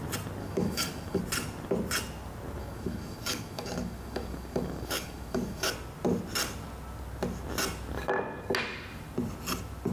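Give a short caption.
Japanese kiwa-ganna plane chamfering the edges of wooden tenons.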